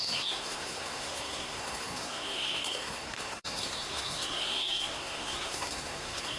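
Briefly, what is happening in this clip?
Wild songbirds singing and calling. A falling cascade of notes opens.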